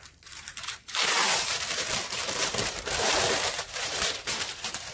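Clear plastic protective film crinkling and crackling as it is peeled off and handled over an adhesive diamond painting canvas, with a louder rustle about a second in and another around three seconds in.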